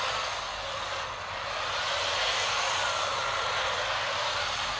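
Kyosho Mini-Z AWD RC drift car running on a hard floor: the small electric motor's steady whine mixed with tyre scrub, swelling and easing a little as the car drifts.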